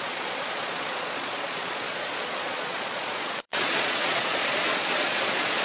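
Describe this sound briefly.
Waterfall pouring into a pool, a steady rush of water.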